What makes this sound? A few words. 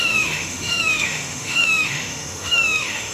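hawk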